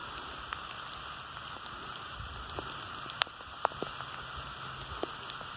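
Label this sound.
rain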